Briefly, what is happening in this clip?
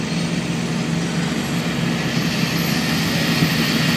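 Fendt 828 Vario tractor's six-cylinder diesel engine working under load as it pulls a five-furrow Kverneland reversible plough through the soil, growing steadily louder as the tractor comes closer.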